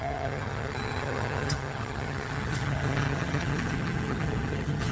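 Diesel railcar idling at a station, then its sliding passenger door closing in the second half with a louder low rumble.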